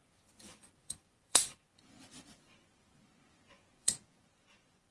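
Sharp metallic clicks of a small steel miquelet flintlock lock being handled: one about a second in, the loudest half a second later, another about four seconds in, with soft handling rustles between.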